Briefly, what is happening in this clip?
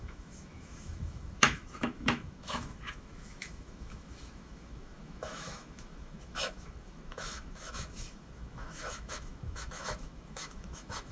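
Pencil writing on notebook paper.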